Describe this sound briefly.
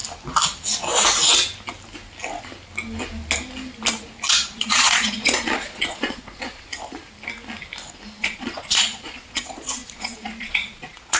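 A person quietly biting into and chewing a slice of pesto pizza, with a run of short crunches as the crust is bitten.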